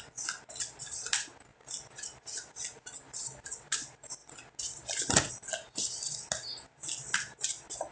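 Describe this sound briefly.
Tarot cards shuffled by hand.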